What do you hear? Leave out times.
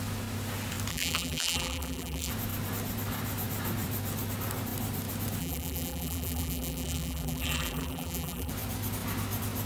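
Crayon scratching faintly on paper as a drawing is coloured in, over a steady low hum.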